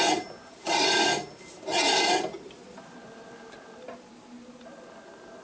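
A cleaver's edge rasping dry against a knife sharpener's grinding wheel turned by hand: three even scrapes about a second apart, then only faint handling. These are dry test passes with the motor off, to see where on the bevel the wheel is cutting before setting the tool bar height.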